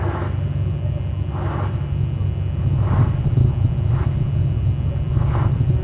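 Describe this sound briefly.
Steady low rumble on an outdoor wildlife-camera microphone.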